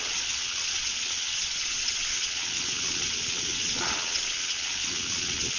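Water running steadily from a bathroom faucet, an even hiss: a faucet that will not shut off. About four seconds in, a brief rustle.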